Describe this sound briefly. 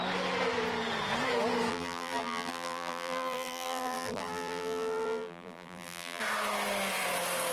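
Rally cars at full throttle on a stage, the engine note climbing and dropping at each gear change. The sound comes in a few back-to-back clips with abrupt cuts.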